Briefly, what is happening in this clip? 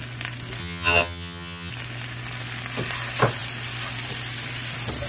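Potatoes and onions frying in fat in a cast iron skillet, stirred with a metal spoon that knocks and scrapes against the pan in sharp clicks.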